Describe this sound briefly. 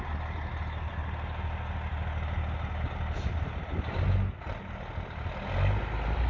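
Diesel engine of a 2006 Freightliner truck tractor running as the truck drives away, turns and comes back, its engine note rising and falling several times as it pulls and slows.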